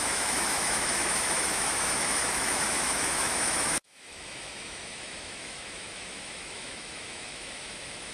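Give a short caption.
Rushing water of a rocky mountain stream, a steady hiss.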